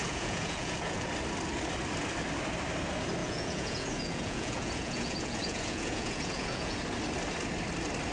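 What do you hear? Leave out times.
British Rail Class 31 diesel locomotive 31601 hauling a train, heard from the coach right behind it: a steady engine drone mixed with the rumble and clatter of wheels running on the rails.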